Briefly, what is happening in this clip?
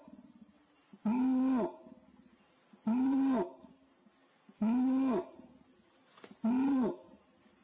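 Orangutan calling.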